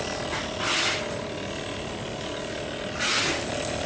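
Cordless percussion massage gun running at its strong setting, its motor giving a quiet, steady hum. Two brief rushes of hiss stand out, about a second in and near the end.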